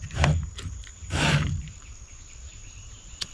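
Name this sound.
tackle handling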